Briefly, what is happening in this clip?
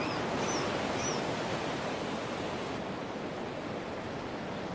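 Ocean surf washing on a beach, a steady rush that swells and eases.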